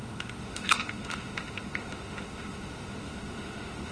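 A series of light clicks and ticks from handling a small cosmetic package or bottle, the loudest about a second in, over a faint steady hum.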